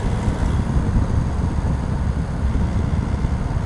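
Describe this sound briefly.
Skoda Octavia's 1.6 TDI (CAYC) four-cylinder diesel engine running under load, heard from under the bonnet as a steady drone.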